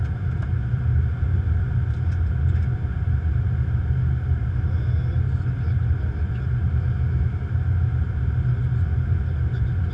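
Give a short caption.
Steady low rumble of airflow and engines inside an Airbus A330-200's flight deck on approach.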